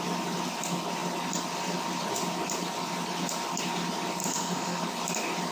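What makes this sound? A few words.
mouse clicks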